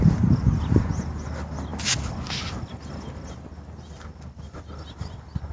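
Footsteps of a person walking outdoors, thumping in the first second or so and fading after, with a couple of sharp clicks about two seconds in. Faint birdsong chirps in the background.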